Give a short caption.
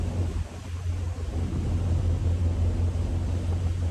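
Motorboat engine running with a steady low hum, over the rush of the churning wake and wind on the microphone.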